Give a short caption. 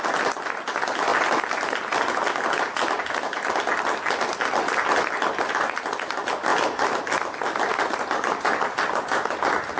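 A roomful of people applauding, dense and steady.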